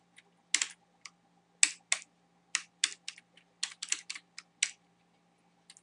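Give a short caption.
Computer keyboard being typed on.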